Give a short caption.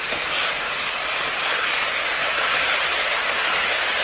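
N-gauge model trains running on track: a steady, hissy rolling rattle of wheels and motors.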